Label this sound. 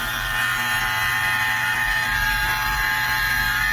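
hair trimmer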